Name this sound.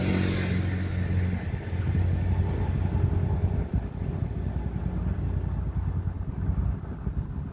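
engine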